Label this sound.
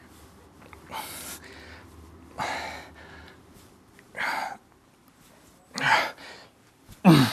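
breathing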